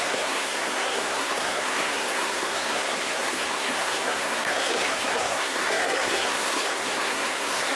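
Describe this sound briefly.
Steady rushing of a forest stream's running water.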